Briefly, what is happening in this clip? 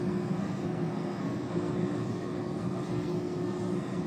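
Ship's deck crane machinery running steadily as it holds a clamshell grab aloft: a constant drone with a steady hum.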